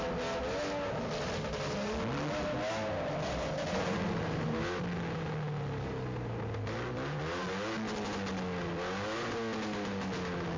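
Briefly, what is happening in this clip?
Modified performance car with a loud exhaust, revved repeatedly while standing still: the engine note climbs and falls again and again with no break.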